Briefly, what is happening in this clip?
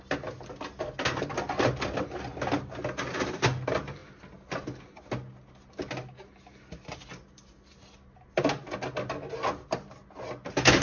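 Plastic parts of an HP Smart Tank 750 inkjet printer and its cardboard packing being handled while the packing is pulled out of the paper tray: rapid, irregular clicks, knocks and scrapes.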